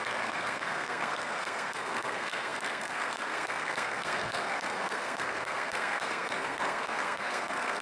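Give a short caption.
A large audience applauding steadily, the clapping starting suddenly as the speech ends.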